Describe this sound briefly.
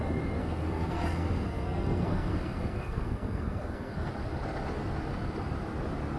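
Motorcycle riding in traffic at a steady speed: a continuous low engine and road rumble with wind noise.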